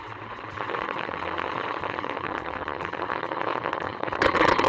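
A dense crackling, rustling noise made of many rapid clicks, growing louder about four seconds in.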